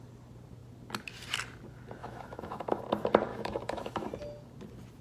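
Light plastic clicks and scrapes of a nail polish bottle and a plastic nail swatch wheel being handled, as the brush cap goes back onto the bottle. A couple of clicks about half a second in, a busy run of small clicks in the middle, and a few more near the end.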